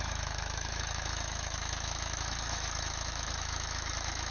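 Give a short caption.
Massey Ferguson tractor's diesel engine running; its sound drops away and comes back several times.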